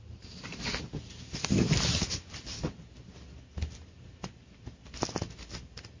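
Soft rustling and scuffing as a cat and a border collie puppy shift about on a fabric recliner, loudest about one and a half seconds in. A few light scattered clicks follow.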